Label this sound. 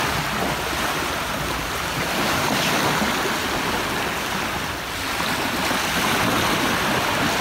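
waves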